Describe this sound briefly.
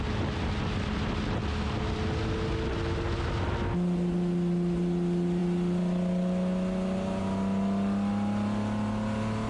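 Onboard sound of a Huffaker Genie Mk13 sports racing car's engine at racing speed, its pitch climbing and dropping back with throttle and gear changes.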